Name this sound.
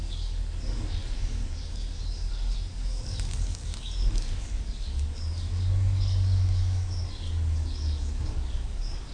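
birds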